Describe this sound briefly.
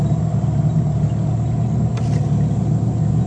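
A small boat's motor running steadily at an even pitch.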